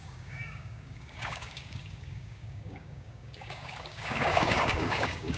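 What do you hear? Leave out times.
Monkeys swimming in a pool, splashing in the water.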